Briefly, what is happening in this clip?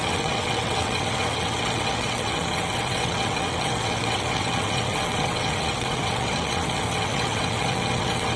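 Metal lathe running at a steady speed, its motor and spinning chuck making an even mechanical drone with a steady pitch.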